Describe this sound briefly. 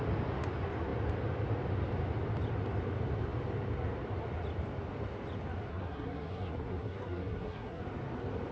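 Boeing 777 twin-jet on landing approach passing low overhead: a high engine whine that falls in pitch as it passes.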